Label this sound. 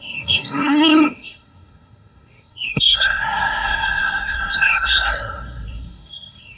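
cow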